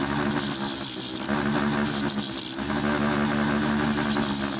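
Battery-operated rotary tool running at low speed with a steady motor whine, its cutoff wheel grinding the splayed rivet end off a small steel coupler pin. A high grinding hiss comes and goes three times as the pin is pressed to the wheel and twirled against it.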